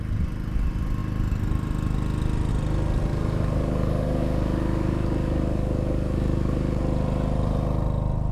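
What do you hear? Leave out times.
Portable petrol generator running at a steady, even speed under the load of a deep-well pump. It runs smoothly without surging on a newly fitted carburettor; the owner believes the old carburettor's needle was sticking.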